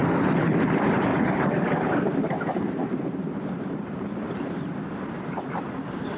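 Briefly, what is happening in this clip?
Sydney Trains double-deck electric passenger train at the platform.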